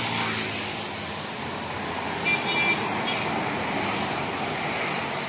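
Road traffic passing close by: a container lorry and motorcycles go past with engine and tyre noise. A short, high horn beep sounds about two and a half seconds in.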